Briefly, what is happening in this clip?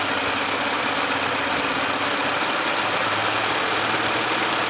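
A 1935 Austin 12/4's four-cylinder side-valve engine running steadily under the open bonnet.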